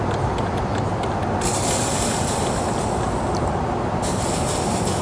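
Small DIY Stirling engine running on stored heat alone, its mechanism ticking about four to five times a second over a steady low rumble. A high hiss comes in about one and a half seconds in and stops about two and a half seconds later.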